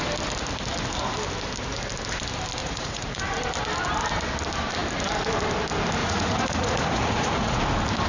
Woodward Ave, Ridgewood, NY, USA - Water dripping from the M train platform
Sounds of water dripping on the road from the elevated M train station (Forest Ave).
In a twisted turn of events, a car parks under the stream of water, changing the sound of the dripping water.